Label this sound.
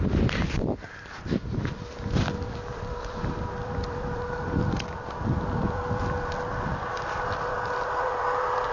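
highway traffic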